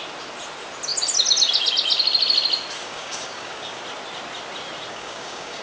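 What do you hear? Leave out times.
House wren singing: five short songs with long gaps between them, each a rapid run of high notes falling in pitch.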